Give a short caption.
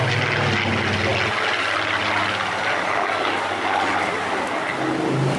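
Supermarine Spitfire's Rolls-Royce V12 piston engine and propeller droning overhead.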